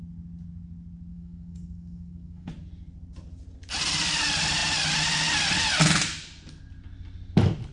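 Cordless drill driving a screw into the sheet-metal heater box for about two seconds, its motor pitch wavering under load, stopping with a knock. A sharp clack follows about a second and a half later.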